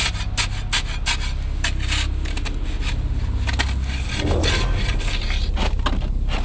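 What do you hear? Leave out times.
Repeated scraping and chopping strikes of a hand tool hacking ice and packed snow loose in front of a barn door, over a steady low rumble.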